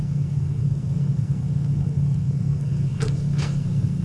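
Steady low hum of background noise picked up by the recording microphone, with two faint brief ticks about three seconds in.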